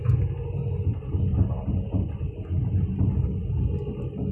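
Kobelco excavator's diesel engine running as the machine moves, heard from inside the cab.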